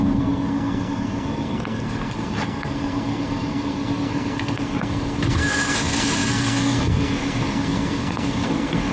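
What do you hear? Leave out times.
Automatic tunnel car wash heard from inside the car: a steady machinery hum under water spraying and soft cloth strips slapping and sweeping over the windshield, with a few sharp clicks.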